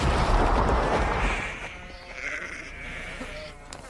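A loud rushing noise with a low rumble, then a goat bleats once, a long call lasting about two seconds, and the sound cuts out briefly near the end.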